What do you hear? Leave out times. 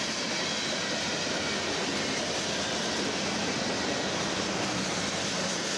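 Freight train cars (tank cars and boxcars) rolling past on steel wheels: a steady, loud rushing rumble of wheels on rail.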